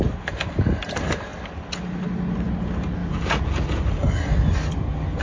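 Scattered light clicks and rattles of wires and plastic dash trim being handled, over a steady low hum that comes in about one and a half seconds in.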